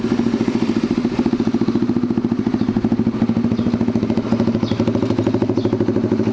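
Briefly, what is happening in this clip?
Honda fuel-injected underbone motorcycle's single-cylinder engine running at low speed and idling steadily.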